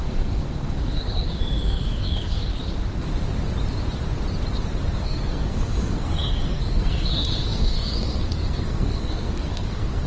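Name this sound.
songbird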